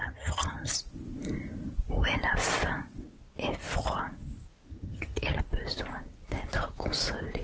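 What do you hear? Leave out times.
Close-miked whispering of a French text read aloud, broken by many small clicks, with a soft makeup brush sweeping over a book page.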